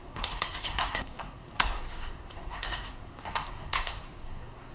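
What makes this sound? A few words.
keyboard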